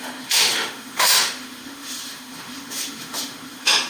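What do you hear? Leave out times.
Steel kitchen pots, lids and utensils clinking and clattering as they are handled at a gas stove: about seven separate knocks.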